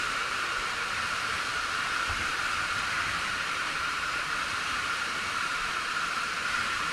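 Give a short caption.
Steady rush of falling water from the cave stream's waterfall.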